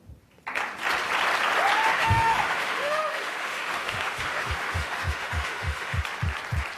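Audience applause that starts suddenly about a second in and carries on steadily, with a steady low thudding about three times a second in the second half.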